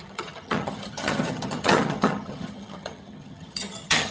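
A plastic tool-set case and a sheet-metal tool chest being handled: a run of knocks, clatters and scrapes, ending in a short metallic rattle and a sharp knock.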